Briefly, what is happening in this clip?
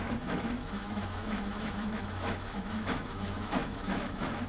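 High-powered countertop blender running under load, churning a thick paste of soaked dried red peppers, its motor note wavering. Irregular knocks come throughout as the tamper works the stiff mix down into the blades.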